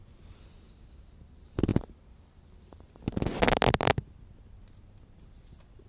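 Goat snuffling and snorting with its nose against the microphone: a short blast about one and a half seconds in, then a longer rough snort about a second later.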